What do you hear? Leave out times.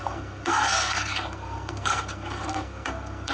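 Steel spoon stirring a watery gravy in a pan, scraping along the bottom and clinking against the sides in irregular strokes.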